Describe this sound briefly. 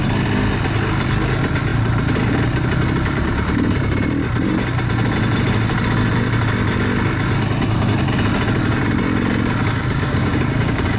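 Dirt bike engine running steadily at low speed, heard from the bike itself.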